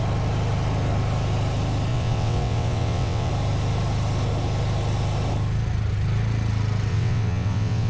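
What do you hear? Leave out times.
Drain-jetting machine's engine running steadily under load.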